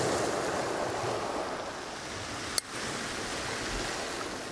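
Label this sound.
ocean waves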